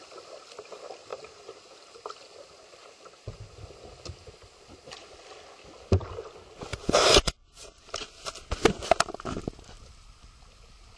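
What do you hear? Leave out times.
River water sloshing and rushing around a canoe.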